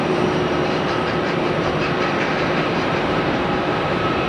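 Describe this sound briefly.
Jet airliner engines running: a loud, steady roar with faint whining tones that slowly fall in pitch.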